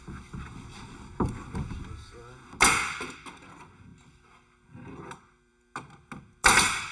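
Bostitch pneumatic coil nailer firing twice into an OSB subfloor sheet, about four seconds apart, each shot a sharp bang that trails off briefly. Before the first shot, a few lighter knocks come from the sheet being handled into place.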